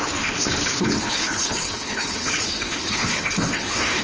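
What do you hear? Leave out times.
Tap water running steadily into a stainless-steel sink, with a few short knocks as flour and water are mixed by hand into dough in a plastic tub.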